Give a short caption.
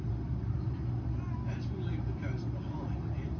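Steady low rumble and rushing of bubbles streaming past a submarine ride's porthole as it dives, heard inside the cabin.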